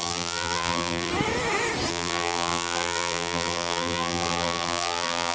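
Several 1/8-scale off-road RC racing trucks (truggies) running together, their motors revving up and down as they race.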